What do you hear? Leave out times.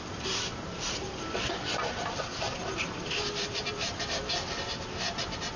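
Cloth rag rubbing in quick repeated strokes over the painted side of a tin canister, working oil paint antiquing into its rim and creases.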